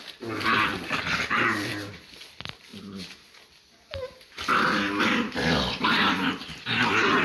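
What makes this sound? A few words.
puppy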